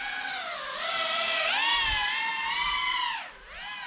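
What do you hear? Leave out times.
GEPRC FPV quadcopter's brushless motors whining in flight, the pitch sweeping up and down with the throttle and cutting out briefly several times as the throttle is dropped. The whine is loudest in a few close passes.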